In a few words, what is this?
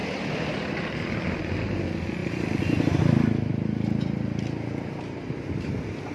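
vehicle engine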